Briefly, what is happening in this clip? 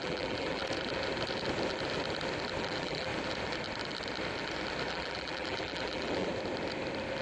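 Motorcycle engine running at road speed under steady wind rush over the bike-mounted camera, its note drifting slowly up and down through the corners.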